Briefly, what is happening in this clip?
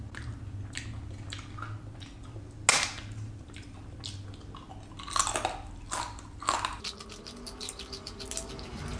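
Close-miked eating sounds.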